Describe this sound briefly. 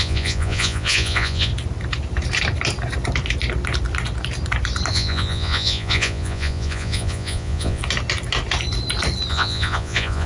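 Cat licking and chewing a tuna Churu treat paste from a ceramic bowl: faint, irregular wet clicks and smacks of tongue and jaw.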